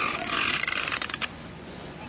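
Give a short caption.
Hard plastic wheels of a child's ride-on toy rolling over asphalt: a few separate clicks.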